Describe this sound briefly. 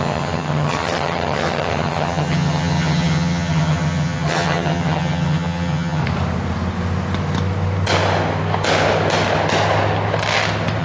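Aerial fireworks display: shells bursting one after another with crackle, in dense, nearly continuous stretches broken by short lulls.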